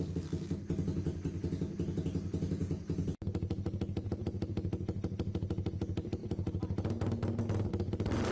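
Suzuki Raider R150 Fi single-cylinder four-stroke engine running loud through an aftermarket AUN conical exhaust, pulsing at a low steady speed. It is revved up hard to high rpm near the end.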